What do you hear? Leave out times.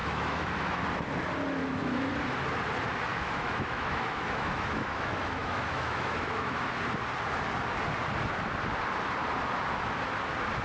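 Busy multi-lane highway traffic: cars, SUVs and vans passing at speed, a steady wash of engine and tyre noise.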